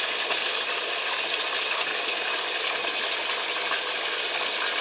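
Steady splashing of water pouring from a small artificial cascade, a stone spout, into a swimming pool.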